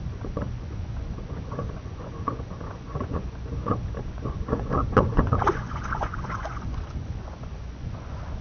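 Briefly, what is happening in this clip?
Wind rumbling on the microphone over a kayak, with scattered light knocks and clicks from the rod and hull as a hooked fish is fought on light line.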